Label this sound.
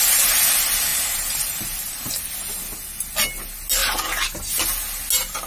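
frying pan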